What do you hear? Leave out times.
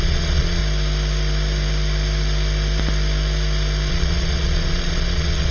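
Steady electrical mains hum on the audio line, a low buzz with a faint hiss over it and no program sound.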